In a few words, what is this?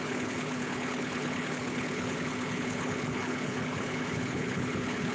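car engine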